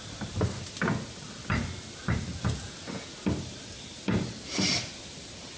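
A silicone spatula tapping and scraping sticky marshmallow-and-cereal mixture out of a pot into a glass baking dish. About eight soft, irregular knocks, with one longer, hissier sound about four and a half seconds in.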